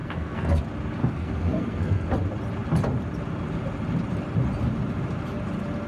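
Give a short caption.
Heavy machine engine running steadily.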